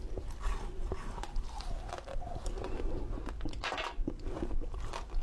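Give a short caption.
Crunching and chewing of frozen passion fruit ice, bitten off a thin slab in a dense, unbroken run of sharp cracking bites.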